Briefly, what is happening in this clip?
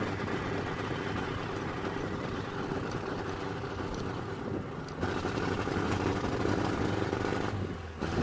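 A motor running steadily with an even hum.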